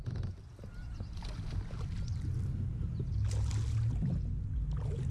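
Hooked bass thrashing and splashing at the water's surface beside a kayak as it is reeled in, a few splashes with the loudest about three and a half seconds in, over a low steady rumble.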